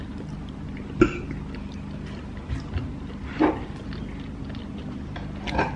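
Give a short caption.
Someone quietly eating cake with a fork.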